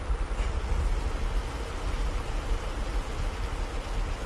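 Steady sizzling hiss of minced chicken cooking in a hot pan, over a low, even rumble.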